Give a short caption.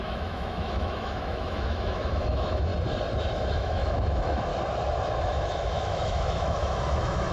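Boeing 747 freighter's four jet engines during landing and rollout on a wet runway.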